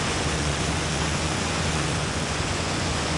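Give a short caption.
Pneumatic needle scaler running steadily against the face of a concrete pump piston cup, scaling off built-up grout.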